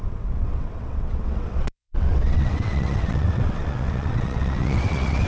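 Moving car's road and wind noise: a low rumble that grows louder, cutting out completely for a moment about one and a half seconds in. A thin whine comes in after the gap and rises in pitch near the end.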